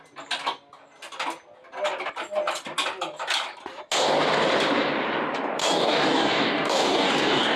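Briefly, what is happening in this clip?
Benchrest rifles firing along a covered firing line: around ten shots at irregular intervals, overlapping from several benches, each with a long echoing decay under the roof.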